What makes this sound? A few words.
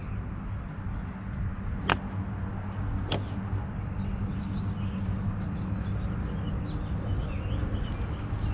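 golf club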